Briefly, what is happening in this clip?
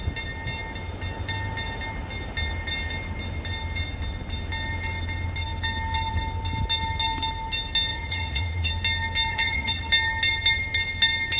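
Bells ringing.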